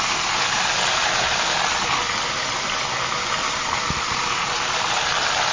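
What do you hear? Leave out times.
Deep-frying oil mixed with a large amount of water, bubbling and sizzling violently as floured chicken pieces fry in it: the water in the oil is boiling off.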